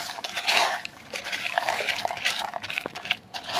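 A hand raking through wet gravel in a plastic toy dump truck bed: repeated gritty scrapes with many small clicks of stones knocking together and against the plastic.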